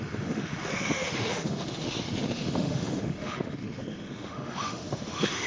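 Electric 1/16-scale RC trucks driving on sand: the motors whine, rising and falling in pitch several times as the throttle is worked, over a steady rush of noise.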